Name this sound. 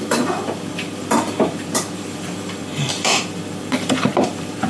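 spoon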